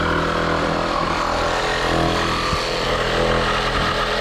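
Cordless power tool running steadily at a constant pitch as it cuts a hole through a motorcycle's plastic fairing.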